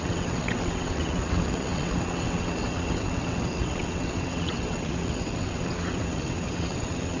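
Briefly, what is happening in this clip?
Night chorus of crickets.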